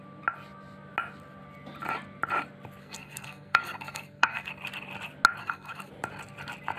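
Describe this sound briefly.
Kitchen utensils clinking and scraping against dishes: a string of irregular sharp knocks, some ringing briefly.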